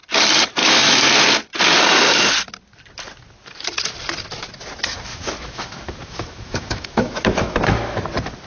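Cordless reciprocating saw cutting through PVC pipe in three short bursts, stopping about two and a half seconds in. After that come scattered clicks and knocks of PVC pipes being handled and pushed into their fittings, loudest around seven and a half seconds in.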